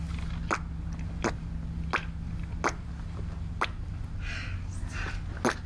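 Squidward's squishy footstep sound from SpongeBob, imitated by a man with his mouth: short wet plops in time with a walker's steps, about one every three-quarters of a second, with a pause before the last one.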